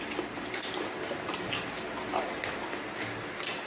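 Eating biryani by hand: chewing with faint wet mouth smacks, and fingers working rice in an aluminium foil tray. The sound is a handful of short, faint clicks spread over the few seconds.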